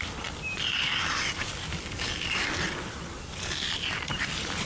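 Knife cutting through a wild pig's belly hide and tissue while gloved hands work the carcass open: a few faint, short scraping strokes with small clicks.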